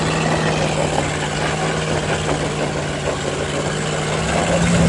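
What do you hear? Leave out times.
Land Rover Discovery 2's engine held at steady revs under load while its wheels spin on loose rock, stuck on a ledge.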